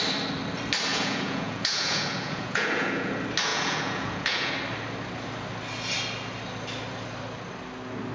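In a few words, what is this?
crane assembly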